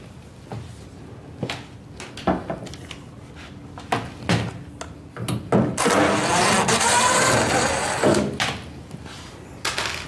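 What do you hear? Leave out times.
Scattered knocks, clunks and rubbing of wooden cabinet parts and hand tools being handled while a plywood microwave cabinet is taken apart.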